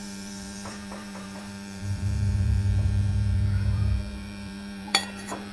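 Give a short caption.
Steady low electrical hum of a running refrigerator compressor, with two spells of low rumble and a few light clicks as the gauge and gas can are handled.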